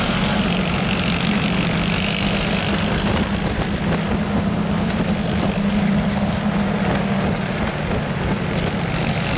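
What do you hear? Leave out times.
ATV (quad bike) engine running steadily as it drives along.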